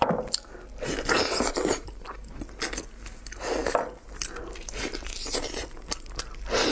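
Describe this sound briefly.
Close-miked eating of braised pig's trotters: repeated bites and chewing, coming in irregular bursts.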